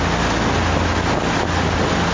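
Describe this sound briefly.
Tour boat's engines running at cruising speed: a low, evenly throbbing drone under a steady rush of wind and water.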